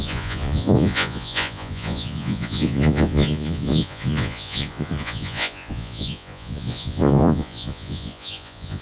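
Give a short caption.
Wind buffeting the microphone in uneven gusts, with scattered knocks and clanks of metal from the combine's cab.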